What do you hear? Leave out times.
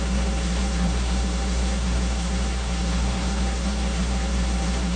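Steady electrical mains hum: a low hum with a buzzier tone above it over a faint hiss, unchanging throughout. No voice comes through, so only the recording line's hum is heard.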